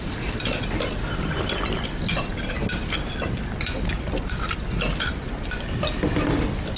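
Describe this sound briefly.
Cutlery and china clinking: scattered small chinks and taps.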